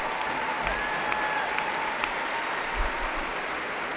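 Large rally crowd applauding steadily.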